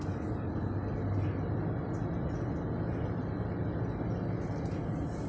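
Delivery truck's engine running steadily as it drives slowly, a low, even drone heard from inside the cab.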